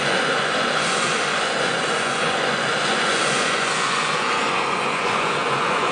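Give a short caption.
A hand-held gas torch burns with a steady hiss as its flame heats the radiator core so that solder will melt into a pinhole leak.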